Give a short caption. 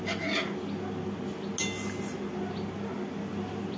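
Metal spoon clinking against a metal bowl while scooping fritters out of sugar syrup: a handful of light clinks.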